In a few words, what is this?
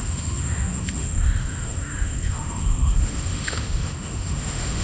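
bird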